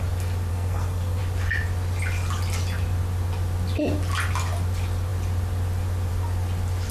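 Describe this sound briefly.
Water splashing and dripping as a cloth is rinsed in water, in short irregular bursts.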